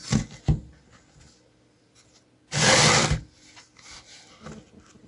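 Handling noise close to the microphone: two short knocks, then a half-second scraping rub about two and a half seconds in, followed by a few faint clicks. A low steady hum sets in near the end.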